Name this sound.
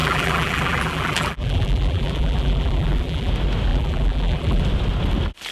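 vehicle engine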